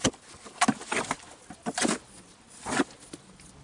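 Bricklaying work with trowel, mortar and bricks: a handful of sharp scrapes and knocks at irregular spacing.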